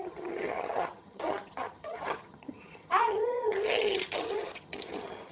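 A baby babbling in short high-pitched coos, with wet spluttering raspberries between them as she blows saliva through her lips.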